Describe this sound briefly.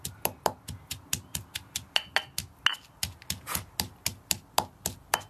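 Stone pestle pounding herbs and chillies in a stone mortar.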